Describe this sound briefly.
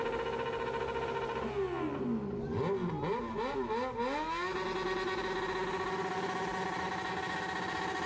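Three inline-four sport motorcycles (Honda Hornet 600, Yamaha XJ6, Honda CB1000R) revved hard together, their rear wheels spinning in pool water.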